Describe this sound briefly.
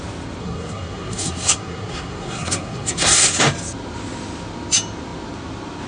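Steel parts being handled on a steel welding table.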